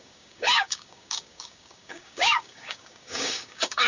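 A dog barking twice, two short barks nearly two seconds apart.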